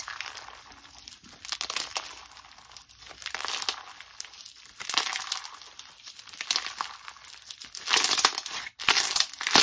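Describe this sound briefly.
Clear foam-bead slime (floam) being pressed and squeezed by fingers, the beads giving irregular crunchy crackling with occasional sharper pops.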